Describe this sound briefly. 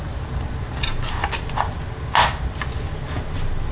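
Irregular clicks and knocks of hard plastic and metal computer parts being handled and fitted, as cables are routed and a graphics card is set into a motherboard's PCIe slot.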